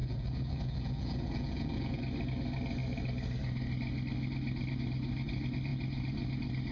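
1965 Chevy C10's 327 small-block V8 with a Comp cam idling steadily, exhaust note through Flowmaster mufflers.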